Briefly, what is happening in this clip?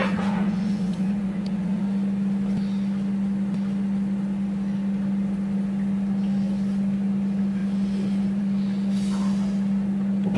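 A steady low hum.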